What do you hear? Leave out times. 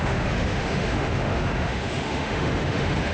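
Steady wind noise on the microphone, with small river waves washing onto a sandy shore.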